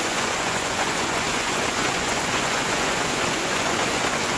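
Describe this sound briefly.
Heavy rain falling steadily, a dense even hiss with no breaks.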